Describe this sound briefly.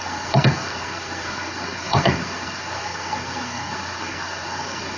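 Computer mouse button clicks.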